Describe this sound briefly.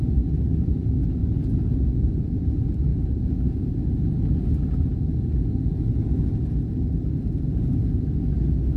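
Cabin noise of a Boeing airliner on its takeoff roll and climb-out: a loud, steady low rumble from the jet engines at takeoff thrust, with a faint steady whine above it.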